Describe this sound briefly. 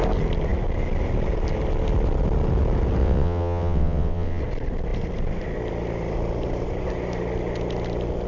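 Race car engine heard onboard at racing speed, loud and continuous.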